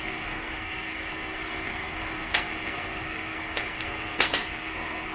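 Samosas deep-frying in hot oil in a kadhai: a steady sizzle, with a few short sharp crackles in the second half and a faint steady hum underneath.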